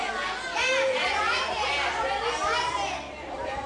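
A classroom of young teenage students talking and laughing all at once, many voices overlapping into a loud hubbub.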